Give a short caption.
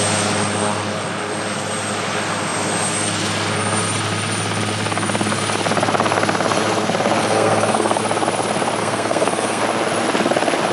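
Military turbine helicopter running close by.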